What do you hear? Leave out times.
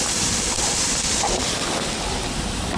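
Slices of side pork sizzling in a hot frying pan.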